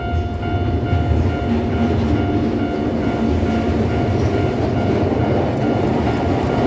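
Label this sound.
train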